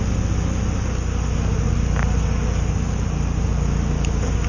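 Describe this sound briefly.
Steady buzzing hum of a crowd of honeybees at a hive entrance, many wings beating at once.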